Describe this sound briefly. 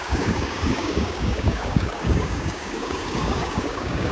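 Shallow estuary water splashing and sloshing around a fisherman's legs as he hauls in a fine-mesh net, with small waves washing in and wind.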